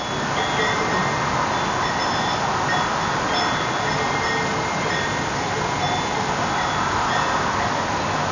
Night at the countryside with cows and crickets
Recorded near a farmhouse with crickets in the garden and cows in the field. In the distance you can sometimes hear cars from a road.
Recorded in Gasel, Switzerland.